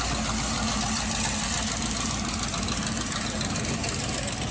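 Engine of an early-1950s Chevrolet gasser idling steadily as the car rolls slowly past.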